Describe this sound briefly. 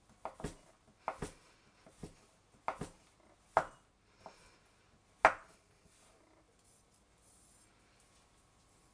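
Large kitchen knife chopping a bar of white chocolate on a wooden cutting board.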